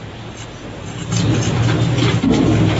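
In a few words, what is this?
scissors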